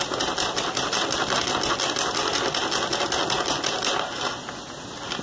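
Small black-finished metal chain rubbed at one corner in quick strokes to test what metal lies under the black, its links clicking rapidly, about nine or ten times a second, stopping about four seconds in.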